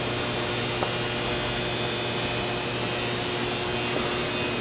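Steady low electrical hum with hiss, and one faint click about a second in.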